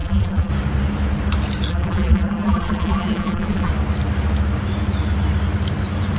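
A metal spoon clinks once against a ceramic bowl about one and a half seconds in, with a few fainter ticks later, over a steady low hum.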